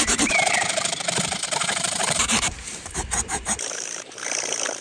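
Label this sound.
hand saw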